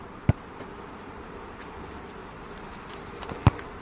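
Boot striking a rugby ball in a kick at goal: one sharp thud near the end, the loudest sound, with a lighter knock about half a second in, over a steady background hiss.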